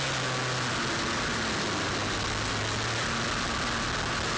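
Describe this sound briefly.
Racing kart engine heard from the kart's own onboard camera, loud throughout.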